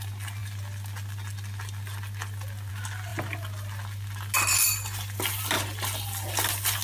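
Steel spoon clinking against a small bowl and the pan as salt is scooped and added to a thick white vegetable sauce in a kadai, with a wooden spatula stirring. A cluster of clinks about 4.5 s in, and more scattered clinks near the end, over a steady low hum.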